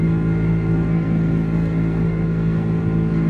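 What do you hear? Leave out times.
Boeing 767 jet engine noise heard inside the passenger cabin during the climb after takeoff: a loud, steady drone with a strong low hum and fainter steady whining tones above it.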